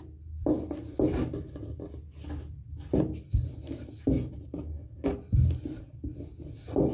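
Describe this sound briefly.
Wooden rolling pin rolling out rounds of dough on a wooden board.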